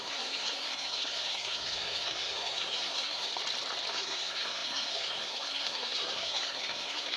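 A steady stream of water pouring into a large stainless-steel basin that already holds some water, splashing continuously.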